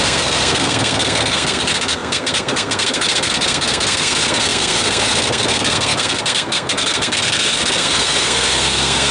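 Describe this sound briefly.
Sopwith Pup's rotary engine running after a start, propeller turning, loud and steady.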